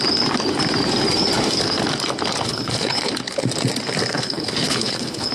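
Plastic shipping bags crinkling and rustling as hands sort through a box of bagged corals, with a steady high-pitched whine underneath.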